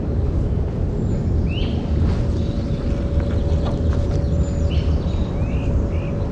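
Outdoor riverside ambience: a low steady rumble with a faint steady hum, and a few short bird chirps scattered through.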